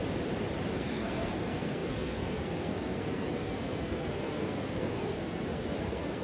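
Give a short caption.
Steady wash of small waves breaking along a sandy beach.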